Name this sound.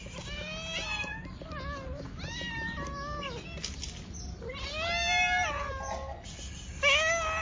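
cat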